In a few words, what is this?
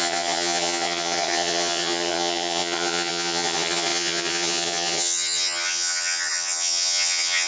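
machinery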